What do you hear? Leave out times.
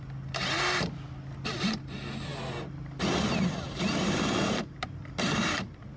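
A power drill driving screws into a car's side skirt in a series of runs.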